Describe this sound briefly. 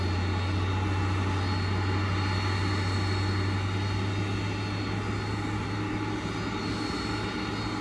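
Boeing 747-400 Dreamlifter's turbine engines running at low power as it is moved by a tug: a steady jet rumble with several high, constant whines.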